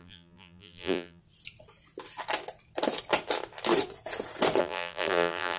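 Clear plastic lid being handled and pressed onto a black plastic takeout tub: a run of crinkling crackles and sharp clicks, sparse at first, then busier, with the loudest snap near the end.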